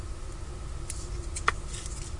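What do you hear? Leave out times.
Scattered light clicks and slides of trading cards being handled and flipped through by hand, over a steady low hum.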